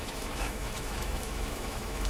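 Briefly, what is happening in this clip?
Minced meat sizzling and bubbling in its own juices in a steel pan, a steady faint sizzle. A few short sharp taps sound over it, about four in all, as small bowls of spices are tipped into the pan.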